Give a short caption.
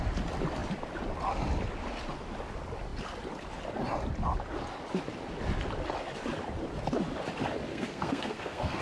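Choppy sea rushing and splashing against a sea kayak's bow as it punches through breaking waves, with wind buffeting the microphone.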